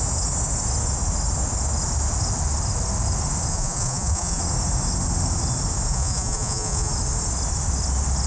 Used H4n for recording
Ambience High Park Toronto Early Evening August 19, 2021
Cricket and Insect Buzzing
Background Traffic
Helicopter Above starts around 1:21
Park, Background, High, Crickets, Buzzing, Field, Helicopter, Traffic, Insect, Recording, Ambience, above